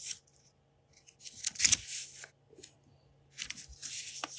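Paper pages of a small facsimile notebook being turned by hand, rustling in short bouts, a few page turns with quieter gaps between them.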